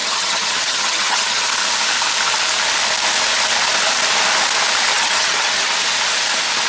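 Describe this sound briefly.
Whole mojarra fish sizzling loudly in a very hot pan of lard, with no flour coating.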